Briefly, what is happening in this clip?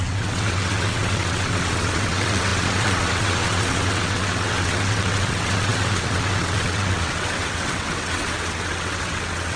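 A Jeep driving through floodwater on a road.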